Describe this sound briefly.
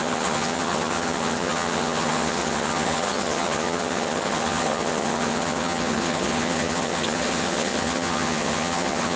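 A steady low electrical hum with hiss.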